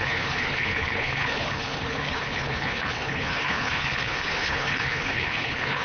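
Sliced potatoes and onions frying in vegetable oil in a cast-iron skillet, with a steady sizzle as a silicone spatula turns them over, and a few faint clicks.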